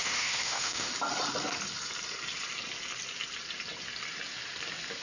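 Chopped onions and curry leaves sizzling in hot sesame oil, just added to the pan; the sizzle slowly dies down, with a few light clicks in the first couple of seconds.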